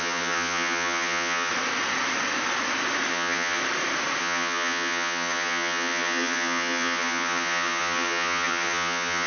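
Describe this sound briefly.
Single-disc rotary floor scrubber running steadily, its pad scrubbing wet ceramic tile: a constant motor hum under an even scrubbing hiss.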